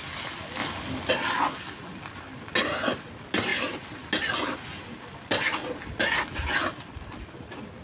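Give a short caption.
Spatula scraping and stirring shredded potatoes as they fry in a wok.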